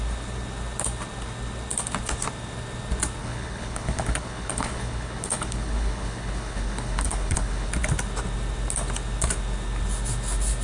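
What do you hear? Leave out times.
Computer keyboard typing in irregular keystrokes.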